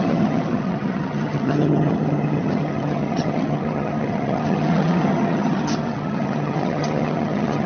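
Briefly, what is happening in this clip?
Two Norfolk Southern GP38-2 diesel locomotives with EMD 16-cylinder 645 engines rumble slowly past, their engines running with a steady low hum that grows louder as they come closer.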